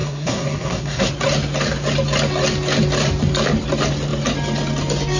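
Wire balloon whisk beating eggs and brown sugar in a mixing bowl: quick, even strokes, the wires clicking and swishing against the bowl in a steady rhythm.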